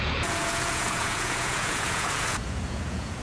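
Outdoor street ambience: a steady, even hiss that changes abruptly about half a second in and again about two and a half seconds in.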